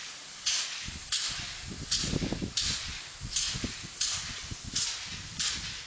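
Pt47 steam locomotive's exhaust puffing in a slow, regular beat, about one sharp hissing chuff every three-quarters of a second, each fading before the next.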